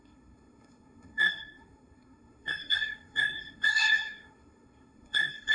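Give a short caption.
White cockatoo giving short, high chirping whistles, singly and in quick runs of two or three.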